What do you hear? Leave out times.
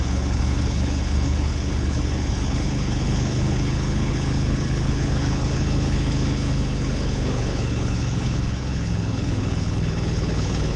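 Ducati Monster 900's air-cooled L-twin engine running under way, its low note mostly steady.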